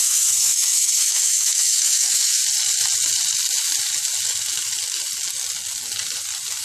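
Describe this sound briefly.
Butter sizzling in a hot nonstick frying pan.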